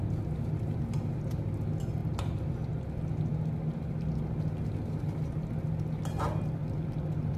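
A silicone spatula scraping and tapping lightly against a metal kadai as fried pieces are turned in gravy, a few short clicks apart, over a steady low hum.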